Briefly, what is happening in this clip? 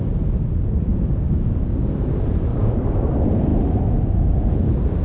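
Airflow buffeting the microphone of a camera on a tandem paraglider in flight: a heavy, steady wind rush without a break.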